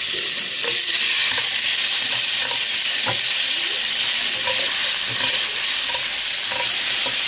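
Blended paste sizzling in hot oil in a non-stick frying pan as it is sauteed, with a silicone spatula stirring it and now and then tapping and scraping the pan.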